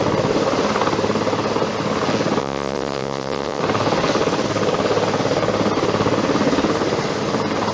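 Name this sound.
helicopter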